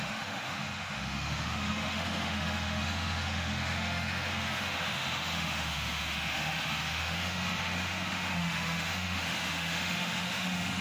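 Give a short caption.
Sonalika DI-50 RX tractor's diesel engine running steadily under load, pulling a rotary tiller through dry soil.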